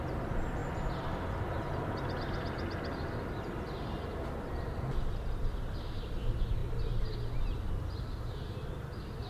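Outdoor natural ambience: a low steady rumble and hiss, with short high chirps repeating about once a second and a quick run of ticks about two seconds in.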